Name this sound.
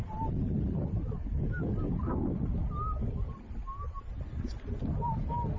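wind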